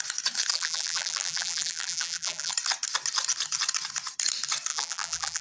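A spoon beating instant coffee, sugar and hot water in a glass bowl, clicking rapidly against the glass several times a second, with a brief pause about four seconds in: hand-whipping dalgona coffee.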